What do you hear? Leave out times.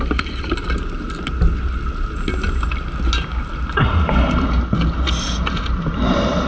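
Underwater sound from a diver's camera.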